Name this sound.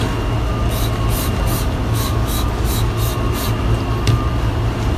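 spray bottle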